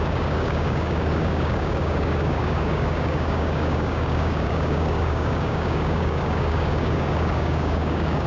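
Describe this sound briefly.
Light single-engine propeller plane in cruise: the engine and propeller drone steadily with a deep, unchanging hum, under a constant rush of airflow noise.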